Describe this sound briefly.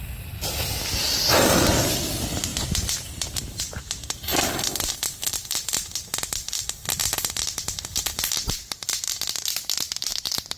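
Chinared 'Flashback' category 1 ground fountain firework: the lit fuse hisses.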